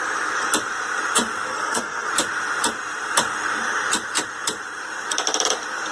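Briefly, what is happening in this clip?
Static hiss from the 1979 General Electric color TV's speaker.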